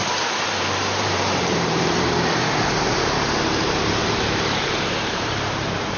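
A motor vehicle's engine hum that swells over a few seconds and then eases off, over a steady outdoor hiss; a short sharp click right at the start.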